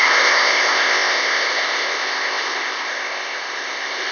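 A steady, even rushing noise with no pitch or rhythm, which switches on and off abruptly as if edited in.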